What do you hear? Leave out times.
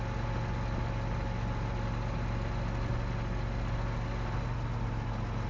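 John Deere 8530 tractor's six-cylinder diesel idling steadily.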